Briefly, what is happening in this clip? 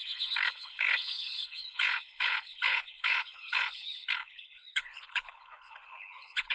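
Ferruginous ducks (white-eyed pochards) calling.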